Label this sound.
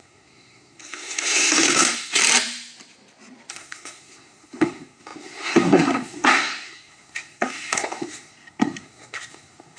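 cordless drill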